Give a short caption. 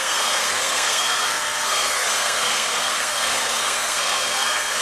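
Hand-held hair dryer blowing steadily on a wet watercolour painting to dry the paint: a continuous rush of air with a thin, steady high whine, wavering slightly as it is moved over the paper.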